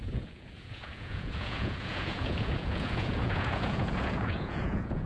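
Wind rushing over a helmet-mounted camera's microphone, with tyre rumble and rattling knocks from a mountain bike descending a rough dirt trail. The rush swells louder through the middle and eases near the end.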